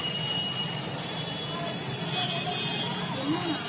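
Street traffic noise: city buses running past on the road, with indistinct voices of people in the street.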